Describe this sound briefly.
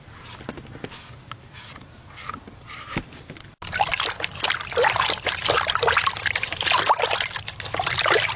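A knife scraping the skin off a starchy root, with soft scrapes and scattered light ticks.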